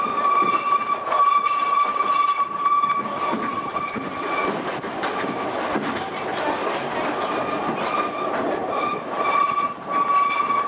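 Small Oigawa Railway trolley train running on a curving line, heard from an open carriage window: a steady high-pitched squeal of the wheels on the rail over the running rumble and the occasional clack of the wheels over rail joints.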